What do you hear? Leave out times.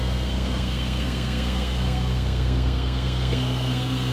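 A boat's engine running steadily, a low drone with a faint high whine above it.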